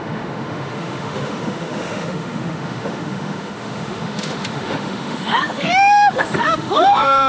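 A Dodge Grand Caravan minivan pulling up slowly and stopping, a low steady vehicle noise. About five seconds in, loud, high-pitched excited calls of greeting start, each rising and falling in pitch, several in quick succession.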